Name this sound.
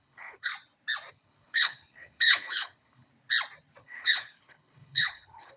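parrot chick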